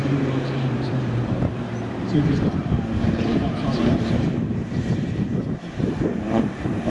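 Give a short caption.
Land Rover Defender 90's Td5 five-cylinder turbodiesel driven hard round a dirt track, its engine note rising and falling with the throttle. It grows loudest.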